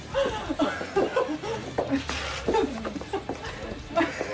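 Voices talking over one another, with chuckling and laughter.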